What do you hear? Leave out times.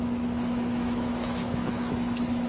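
A steady low hum.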